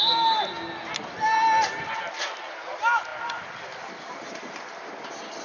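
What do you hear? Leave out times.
Players and coaches shouting on a football sideline.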